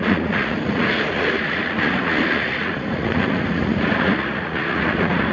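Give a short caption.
Wind rushing over a helmet-mounted camera's microphone as a mountain bike descends a dirt trail at speed, with tyres rolling on dirt and frequent short knocks and clatters from the bike over bumps.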